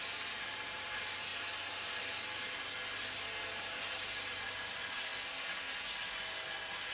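Three-stone cylinder hone spun slowly by a power drill inside the oiled bore of a two-stroke Yamaha DT cylinder. The oiled stones make a steady grinding hiss against the bore wall, with a faint motor whine. It is a light hone to freshen the cross-hatch for a new piston.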